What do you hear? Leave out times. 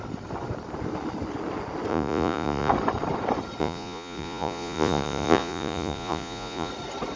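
Passenger train's wheels clicking irregularly over rail joints and points as it pulls out, heard from aboard.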